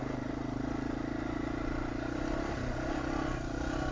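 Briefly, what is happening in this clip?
Yamaha TW200's single-cylinder four-stroke engine running under way.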